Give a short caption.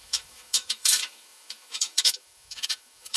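Scattered light clicks and taps as hands handle the steel rotor housing and hopper of a petrol garden shredder. The engine is silent, and there is no steady hum.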